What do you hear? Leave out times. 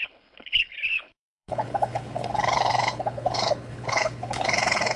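Raccoon screams.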